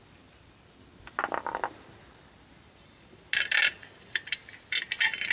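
Light metallic clicks and clinks from the parts of a soldering iron stand being handled and fitted together: a quick little rattle about one and a half seconds in, then sharper clicks around three and a half and five seconds in.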